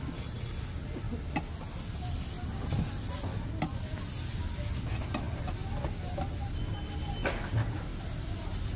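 A steady sizzling hiss with a few sharp clinks of steel scattered through it, as a chaat is assembled on a steel plate at a street food stall.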